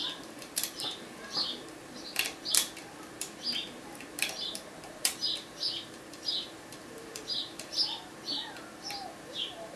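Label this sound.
bird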